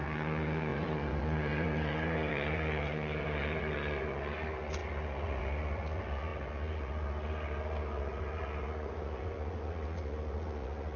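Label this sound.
airplane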